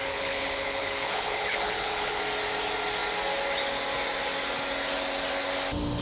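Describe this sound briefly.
Wholesun electric pressure washer with a 1600 W motor running steadily, water spraying through its brush attachment onto a cushion at low pressure.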